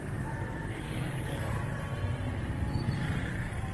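Busy street traffic: motorcycle and car engines running together in a steady low drone.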